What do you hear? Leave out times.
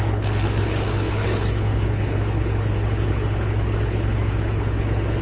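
Brother ScanNCut cutting machine running a cut: its motors whir steadily over a constant low hum as the blade carriage and mat move, with faint ticking and two brief higher, louder whirs along the way.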